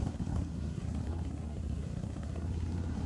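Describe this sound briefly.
Motorcycle engine running under way.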